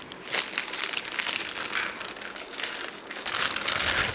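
Plastic packaging bags and wrap crinkling and rustling as an item is unwrapped by hand, in a stream of small crackles, loudest near the end.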